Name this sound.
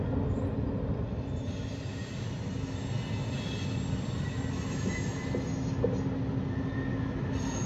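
freight train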